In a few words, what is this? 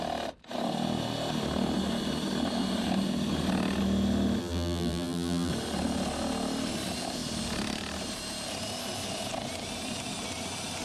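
drill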